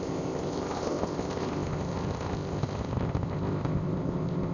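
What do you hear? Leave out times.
Go-kart engine running steadily while lapping a track, heard from on board the kart.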